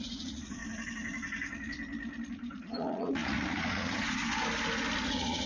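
Small motor of a homemade toy tractor whirring steadily with a fast gear rattle as the tractor drives, louder from about two and a half seconds in.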